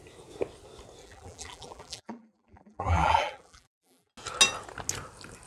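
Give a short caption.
Close-miked eating sounds of a man eating bibimbap: chewing and wet mouth noises with scattered clicks of a spoon against a bowl.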